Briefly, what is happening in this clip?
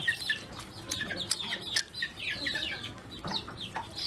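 Chickens clucking and chirping in a busy, unbroken chatter, with scattered sharp clicks of chewing on duck meat and bone close by.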